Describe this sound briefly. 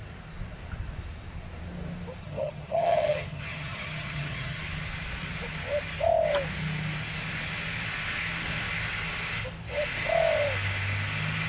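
Spotted dove (derkuku) cooing.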